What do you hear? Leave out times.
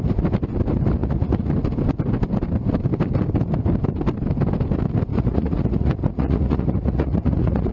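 Steady rush of wind buffeting the microphone, with road noise, inside a Honda S2000 roadster driven top-down at highway speed.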